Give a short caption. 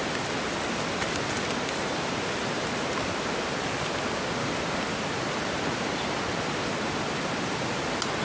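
Steady, even hiss of heavy rain.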